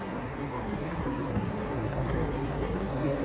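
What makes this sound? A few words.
engine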